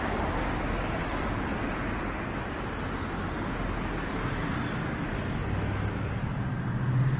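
Cars driving past on a street, a steady rush of tyre and engine noise. Near the end one engine note rises as a vehicle speeds up, then the sound cuts off suddenly.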